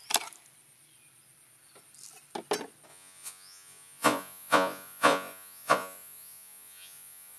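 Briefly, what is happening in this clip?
Kitchen knife cutting a whole fish on a wooden cutting board.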